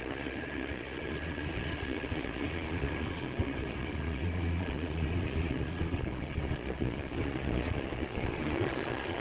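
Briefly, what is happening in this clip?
Steady drone of a ship underway: a low engine rumble mixed with the rush of churning sea water along the hull, and a thin, steady whine above it.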